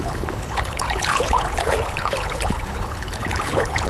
Unnamed Road, Česká Lípa, Česko - Šporka creek
The sound of running water in the Šporka creek, a random dog came for a drink. Tascam DR-05x, built-in microphones